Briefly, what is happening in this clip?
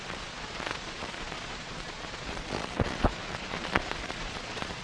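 Noise from an old 16mm film print's optical soundtrack.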